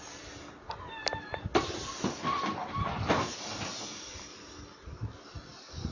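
Plastic clattering and knocks from a toy dump truck being grabbed and pushed across a carpeted floor, the loudest knock a little under two seconds in. There are a few short high-pitched squeaks in the first half.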